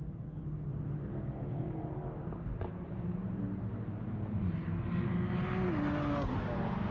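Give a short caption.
Track cars' engines: cars pull out of the pit lane with a low rumble.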